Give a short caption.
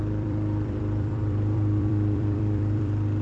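Petrol lawn mower engine running steadily at a constant speed, with a strong low hum and no change in pitch or level.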